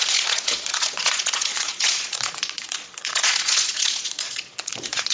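Packaging of a small Disney Doorables toy figure crinkling and crackling as it is handled and unwrapped, in an irregular run of crackles.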